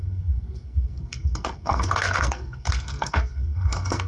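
Clear plastic packaging bag crinkling and crackling in irregular bursts as it is handled, starting about one and a half seconds in, with a low steady hum underneath.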